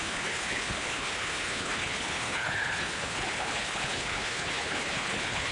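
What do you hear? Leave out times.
FlowRider surf simulator's pumped sheet of water rushing steadily up the wave as a bodyboarder rides it, a continuous loud rush of water.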